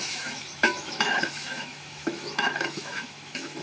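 Metal ladle stirring okra and chicken in a steel cooking pot over a wood fire. It knocks and scrapes against the pot's sides in a string of sharp clinks, with a light sizzle underneath.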